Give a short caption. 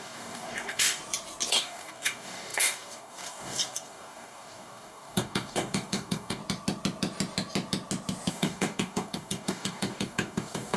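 A few separate knocks from a salt shaker being shaken over a bowl of meat.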